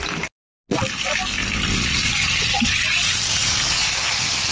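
Maya-maya (red snapper) fish steak sizzling as it shallow-fries in hot oil, a steady frying hiss that grows louder a little past halfway. A brief dead gap about half a second in.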